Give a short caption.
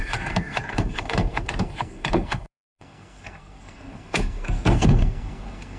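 Manual seat-adjuster lever on a 2010 Kia Forte SX driver's seat being worked.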